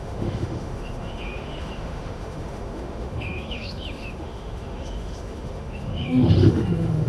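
A lion gives a low, drawn-out growl lasting about a second and a half near the end. Under it is a steady outdoor background with small birds chirping high throughout.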